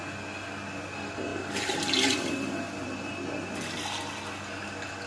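Spiced water for chicken pulao bubbling and simmering in an aluminium pot on the stove, a soft steady bubbling hiss that swells briefly about two seconds in.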